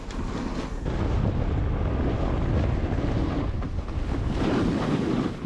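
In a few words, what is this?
wind noise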